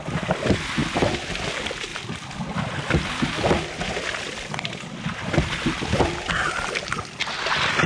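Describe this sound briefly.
Water splashing and gurgling, with many sharp knocks at irregular spacing.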